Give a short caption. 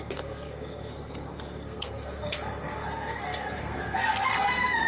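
Rooster crowing in the background.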